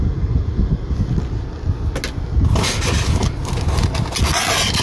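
Hands rubbing and scraping at a styrofoam box liner and cardboard, in bursts from about two seconds in and loudest near the end, over a low steady rumble.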